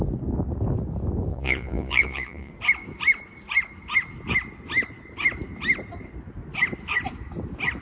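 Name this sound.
dog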